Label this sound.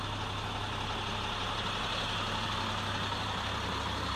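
truck engine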